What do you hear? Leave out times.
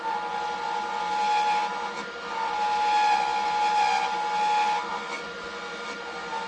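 Wood lathe running with a steady hum while a gouge cuts a spinning blank of dried cactus cast in Alumilite deep-pour resin.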